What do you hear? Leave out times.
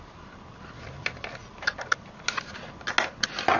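Scattered small clicks, taps and light scrapes of hand work with a small screwdriver and a tiny brass hinge on a birch box, the screwdriver tip clicking against the hinge and screws as they are driven.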